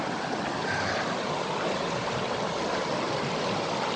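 Mountain creek rushing over rocks, a steady even rush of water.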